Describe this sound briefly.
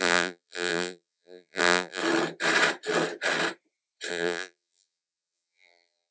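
Hand backsaw cutting wood.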